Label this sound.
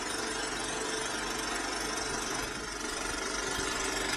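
machine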